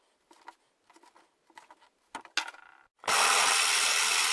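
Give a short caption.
Bench drill press running and boring holes in a wood block: a steady motor-and-cutting sound in two stretches, broken by a short gap. Before it, faint scratches and taps of a pencil and steel ruler marking out the wood.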